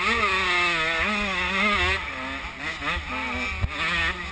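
KTM 85 two-stroke motocross engine heard from onboard, its pitch rising and falling again and again as the throttle is worked through corners. A single sharp knock comes about four seconds in.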